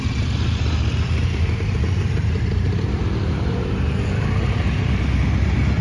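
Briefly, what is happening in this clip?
A procession of many motorcycles riding slowly past, their engines running in one continuous, unbroken mix of low engine sound.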